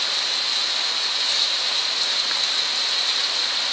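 Steady hiss of a microphone's noise floor, even and unchanging, with a brighter high band in it and no other clear sound.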